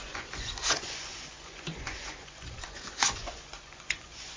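Tarot cards drawn from the deck and laid down on a velvet cloth: a few faint, short card slides and soft taps, the clearest about a second in and just past three seconds.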